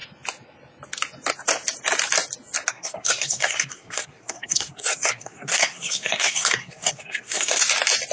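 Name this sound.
wrapper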